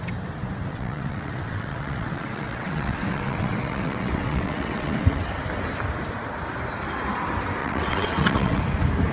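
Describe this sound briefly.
Road traffic on a city street.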